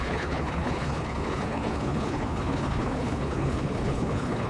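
AgustaWestland AW101 Merlin helicopter flying past, with steady rotor and engine noise.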